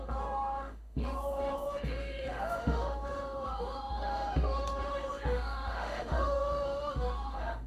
Lithuania - TU GERVAL, LADUTO (KETURINĖ)